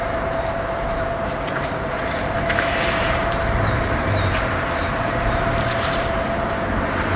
Thákurova, Praha, Czechia - (92 BI) Atmopshere
Binaural atmosphere recording taken on Tharukova street.
Recorded with Soundman OKM + Zoom H2n
Praha, Česko, 28 January 2017, 10:45